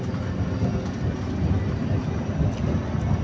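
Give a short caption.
Steady low rumble of a moving road vehicle heard from inside it: engine and tyre noise on the road.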